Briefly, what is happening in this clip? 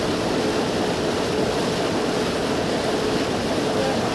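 Boat under way: a steady engine drone with one constant hum running through it, over the rush of water along the hull and wind on the microphone.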